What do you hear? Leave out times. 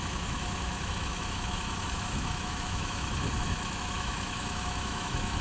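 Diesel tractor engines running as one tractor tows another out of deep mud.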